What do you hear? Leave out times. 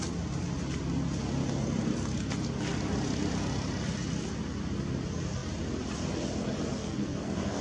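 Steady outdoor background noise: a low rumble with a high hiss above it, and no distinct calls or knocks.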